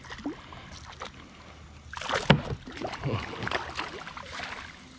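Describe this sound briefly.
Splashing as a hooked smallmouth bass thrashes at the surface beside a plastic kayak, with water sloshing and scattered knocks and bumps on the hull.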